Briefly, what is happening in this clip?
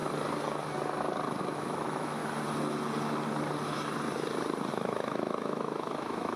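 Eurocopter EC145 twin-turbine helicopter running with its rotor turning: a steady turbine whine over the rotor's noise.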